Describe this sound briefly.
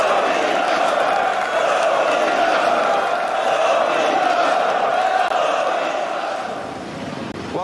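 Speedway motorcycle engines revving.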